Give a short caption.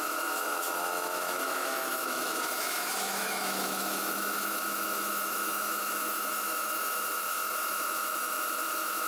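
Compressed-air spray gun spraying paint: a steady airy hiss with a constant whistle-like tone running through it.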